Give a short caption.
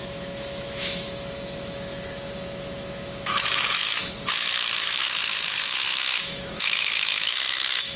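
Aerosol spray paint can spraying black paint onto small engine hardware (bolts and a washer) in four hissing bursts.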